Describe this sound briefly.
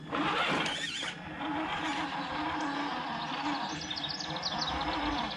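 Traxxas TRX-4 RC crawler's electric motor and drivetrain whining steadily as the truck drives along the trail.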